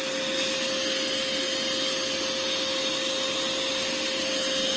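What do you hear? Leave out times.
Wet/dry shop vacuum running steadily, its motor giving a constant whine over an even rush of suction noise.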